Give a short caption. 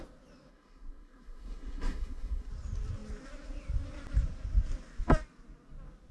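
Flies buzzing in short passes close to the microphone at a carcass, with a few sharp clicks.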